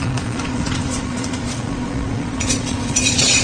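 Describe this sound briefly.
A spoon scraping and clinking against a sour cream tub as sour cream is scooped out: a few faint clicks.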